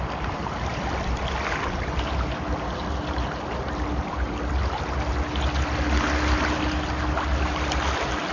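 Steady wash of flowing river water, with a low rumble of wind on the microphone underneath.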